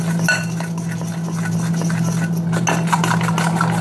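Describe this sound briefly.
Cassava-dough cake batter being beaten in a glass bowl: rapid clicks and scrapes of a utensil against the glass.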